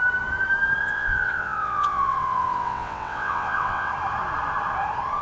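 Emergency vehicle siren wailing: a slow rise and fall in pitch, with a brief quicker warble in the middle before it rises again.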